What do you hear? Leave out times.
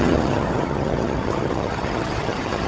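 Steady wash of ocean surf against a rocky shore, with wind on the microphone.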